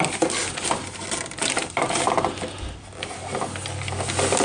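Handling noise from plastic Han Solo and Jabba the Hutt toy figures being turned over and moved in the hands: a run of small clicks, taps and rustles.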